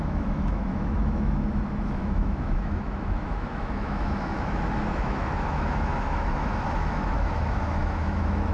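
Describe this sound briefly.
Steady tyre and engine noise of a car driving on a multi-lane road.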